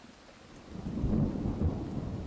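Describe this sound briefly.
Steady rain with a roll of thunder.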